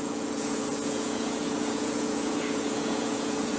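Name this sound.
spray gun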